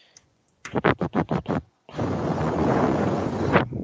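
Scratching noise: a quick run of about eight short scrapes, then a loud, steady rough scratch lasting nearly two seconds that cuts off suddenly.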